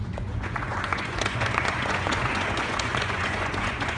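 Audience applauding, the clapping swelling about a second in and holding steady.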